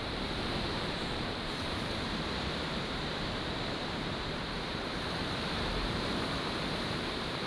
On the coast, Facing hillside, sound of the waves